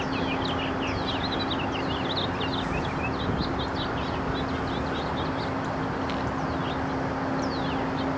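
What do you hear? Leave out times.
A flock of American goldfinches twittering: many quick, high chirps in rapid succession. They sit over a steady low hum and a constant rush of background noise.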